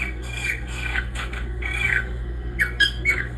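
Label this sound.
cockatiel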